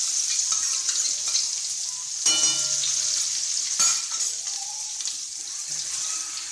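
Garlic paste dropped into hot oil in a kadai, sizzling loudly as soon as it hits, while a spatula stirs it; two sharp knocks come about two and three and a half seconds in.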